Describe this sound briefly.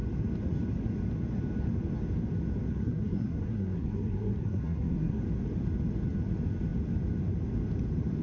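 Steady cabin noise inside a Boeing 737-800 on final approach with flaps extended: the deep, even rush of its CFM56-7B engines and the airflow over the airframe, with a faint steady whine above it.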